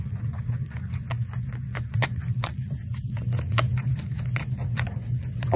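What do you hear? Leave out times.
Holland lop rabbit biting and chewing a romaine lettuce leaf: rapid, irregular crisp crunches and tearing of the leaf, over a steady low hum.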